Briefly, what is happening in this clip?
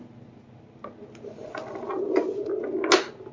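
Glass marble rolling across old hardwood floorboards: a low rumble broken by small clicks as it crosses the board seams, and a few sharp knocks.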